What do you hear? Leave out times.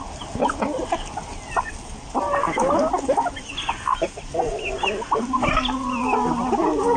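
A flock of chickens clucking, many short calls overlapping one another.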